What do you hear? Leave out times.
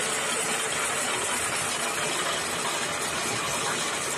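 Homemade electric mortar mixer running steadily: an electric motor drives the drum through a V-belt and pulleys while sand and cement mortar churns in the turning drum.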